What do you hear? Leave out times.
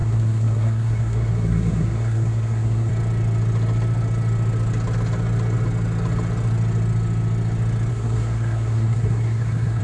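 Tractor engine running steadily under load while pulling a PTO-driven manure spreader, heard from inside the cab as a continuous low hum.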